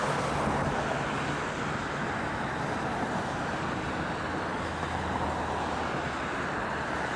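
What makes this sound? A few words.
train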